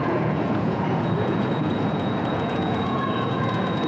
Soundscapes > Urban
A massive crowd of people marching through Portland as part of the No Kings protests across the US in response to the abhorrent policies of the christofascist trump administration.
crowd, people, field-recording, urban, fuck-trump, cheer, city, outside, protest, ambience, loud, abolish-ice, demonstration, noise